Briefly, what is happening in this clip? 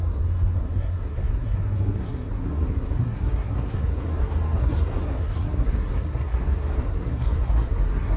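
Outdoor ambience.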